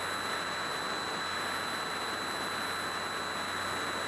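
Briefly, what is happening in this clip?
Steady rushing airflow over a wing-mounted camera on an electric RC glider in flight, with a thin, steady high-pitched whine running under it.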